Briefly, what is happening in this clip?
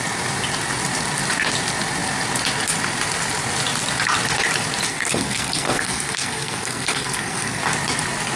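Stuffed eggplant pieces shallow-frying in hot oil in a frying pan.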